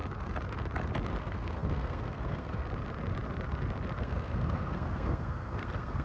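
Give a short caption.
Wind buffeting the microphone of a camera held out of a slowly moving car's window, over the car's road and engine noise.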